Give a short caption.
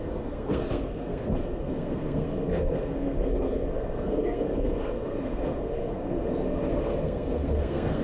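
Passenger train running, heard from inside the carriage.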